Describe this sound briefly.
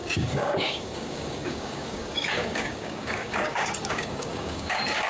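Kitchen clatter: irregular clinks and knocks of bowls and metal utensils being handled.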